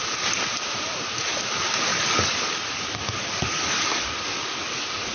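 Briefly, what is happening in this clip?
Steady rush of flowing water, with a faint thin high tone running through it.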